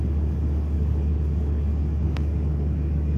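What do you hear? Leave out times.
Steady low roar of cabin noise inside a Boeing 787-9 airliner in flight, heard from a window seat over the wing. It runs even and unbroken, heaviest in the deep bass.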